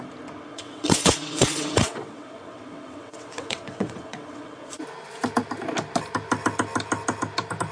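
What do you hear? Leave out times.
Light metallic clicks and knocks as a small steel hook is handled in a bench vice, including a quick rattling run of taps.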